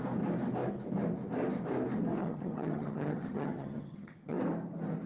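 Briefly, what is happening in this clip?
Rapid, rough rasping strokes in quick succession.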